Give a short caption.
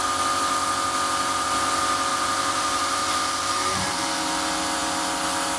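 CNC milling machine (a converted RF45 mill) running an end mill through a 1911 pistol slide, a steady machine tone over a constant high hiss.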